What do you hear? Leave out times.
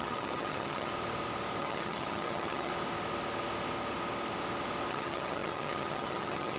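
Piper Comanche 250's six-cylinder Lycoming engine and propeller droning steadily on final approach, heard from inside the cabin with airflow noise.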